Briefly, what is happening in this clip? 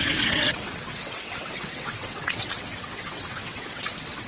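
Heavy rain and runoff: water trickling and pouring with many small drop ticks.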